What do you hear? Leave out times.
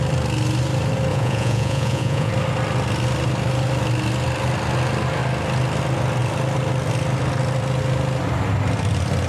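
Engine of a custom monster lawn mower running steadily as the mower pushes through pond water.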